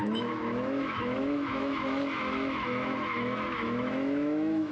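BMW E46 engine revving, its pitch rising and falling as the throttle is worked, with the rear tyres squealing as they spin and slide on a welded differential, heard from inside the cabin.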